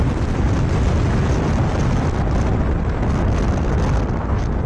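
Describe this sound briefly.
Steady wind rush on the microphone of a moving motorcycle, mixed with the motorcycle's engine and road noise.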